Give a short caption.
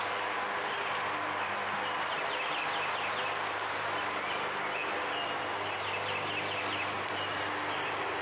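Spring woodland ambience: a steady hiss with a faint low hum, and faint bird calls in short rapid series of chirps that come and go a few times.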